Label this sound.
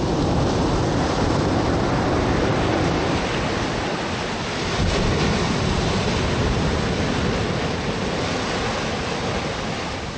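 ocean waves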